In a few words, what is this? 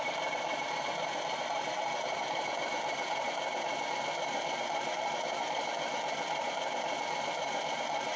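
model locomotive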